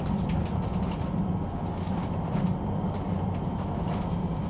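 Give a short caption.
Tram running along the street, heard from inside the passenger cabin: a steady low rumble of the car rolling on its rails, with a few light clicks scattered through it.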